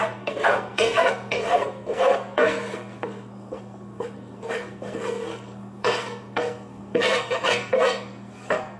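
A utensil scraping ground-meat filling out of a frying pan in repeated short strokes, about two a second, with a quieter pause in the middle before the scraping starts again.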